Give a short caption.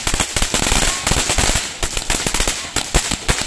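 TNT Fireworks "Game Mode" ground fountain crackling loudly.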